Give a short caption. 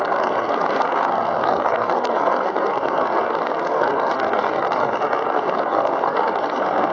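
Steady, even rushing noise of wind and water around a kayak on choppy open water.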